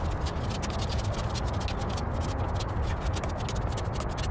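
Light scratching with many small, quick clicks from hands working on and around an MDF box, over a low steady rumble.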